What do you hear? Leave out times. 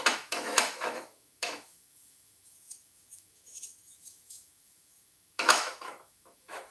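Small plastic Sylvanian Families school tables and chairs being set down one by one in a plastic dollhouse: a scattered series of light plastic clacks and taps, in ones and short clusters, with pauses between them.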